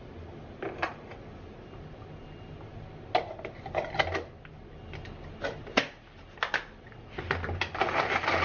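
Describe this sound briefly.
Pull-cord manual food chopper being worked.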